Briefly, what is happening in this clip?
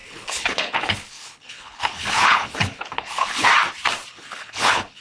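A sheet of origami paper being folded by hand on a plastic cutting mat: irregular rustling and sliding, with short sharp strokes as the folds are creased flat.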